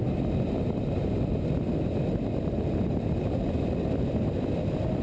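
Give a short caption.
Car on a race track at speed, heard from an onboard camera: a steady loud rush of wind and road noise, with the engine note faintly rising in pitch several times as the car accelerates.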